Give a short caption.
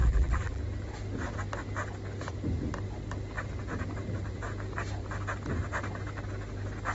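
Pen writing Chinese characters by hand on a sheet of paper: many short scratching and tapping strokes of the nib, over a steady low hum.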